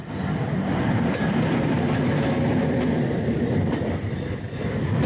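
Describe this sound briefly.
Electric-locomotive-hauled passenger trains passing close by.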